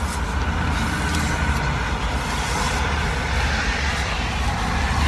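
Steady low rumble of a car engine idling, heard from inside the car's cabin.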